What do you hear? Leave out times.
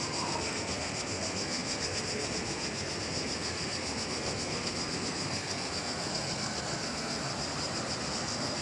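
Cicadas in the trees droning continuously, a loud high-pitched fast-pulsing buzz, over a steady rush of flowing river water.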